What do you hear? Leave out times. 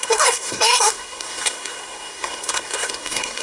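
Ferrari F430's plastic fuel pump module being twisted and wiggled in the fuel tank opening.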